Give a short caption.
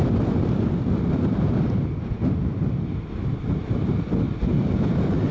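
Wind buffeting a helmet chin-strap microphone over the running noise of a Vespa GTS 300 scooter on the move.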